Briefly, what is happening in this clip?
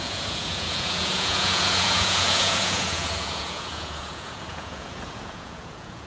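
A box truck driving past close by.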